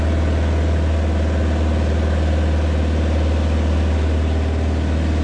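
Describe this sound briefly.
Light single-engine propeller aircraft's piston engine running as it taxis, its pitch rising.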